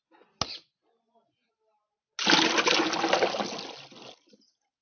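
Thick white cement primer, thinned with water, poured from one plastic paint bucket into another: a loud splashing pour starts about two seconds in and tapers off over about two seconds. A single short knock comes just before, near the start.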